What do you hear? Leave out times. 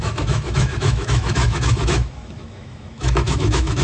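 Carrot being grated on a stainless-steel box grater: quick rasping strokes in two runs.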